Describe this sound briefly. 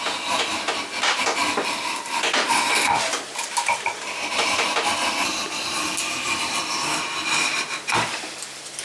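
A hand rasp scrapes along a wooden chisel-handle blank, fairly quietly, with scattered clicks.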